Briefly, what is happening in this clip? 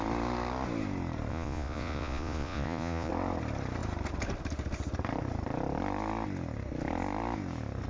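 Dirt bike engine running on a rocky downhill descent, the revs rising and falling again and again with the throttle.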